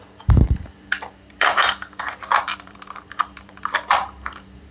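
Hand-operated plastic slider nut chopper pushed back and forth over a chopping board, grating almonds and other nuts: a dull thud about half a second in, then a string of short crunching scrapes.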